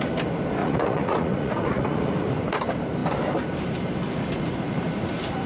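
Carry-on luggage knocking against a Boeing 737-800's overhead bin as it is stowed: a cluster of knocks about a second in and one sharp knock near three seconds. Under it runs the steady rushing hum of the parked airliner's cabin air.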